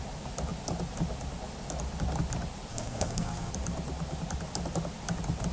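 Computer keyboard being typed on: faint, irregular keystroke clicks, a few per second, over a low steady hum.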